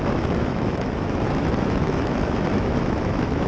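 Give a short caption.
Steady rush of airflow over a GoPro mounted on the tail of a Cessna 340 in flight: an unbroken roar of wind noise on the microphone, even in level and without any change.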